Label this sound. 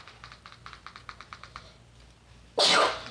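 typing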